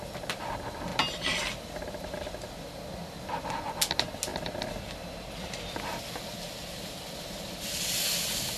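Scattered light clicks and rubbing as a hand handles a salted, grilled pretzel on a wooden board. A soft, even hiss comes in about seven and a half seconds in.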